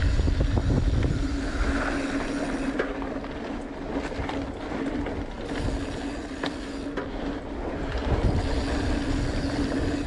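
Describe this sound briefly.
Norco Torrent Steel hardtail mountain bike rolling down a dirt trail: tyres on dirt, with rattle and a steady buzz that fits the rear hub freewheeling while coasting.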